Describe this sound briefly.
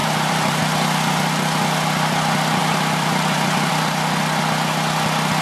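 Powerland portable generator's single-cylinder engine running steadily on natural gas.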